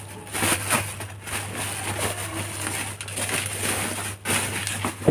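Plastic bubble wrap crinkling and crackling in irregular bursts as it is handled and pulled off a packed item.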